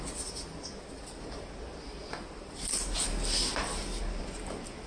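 Unboxing handling noise: a sharp tap right at the start, then foam and cardboard rubbing and scraping as the foam top layer is lifted out of the box and the espresso maker is grasped, loudest about three seconds in.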